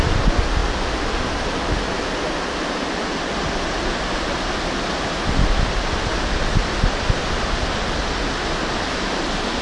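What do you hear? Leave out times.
Steady rush of a river running over rocks.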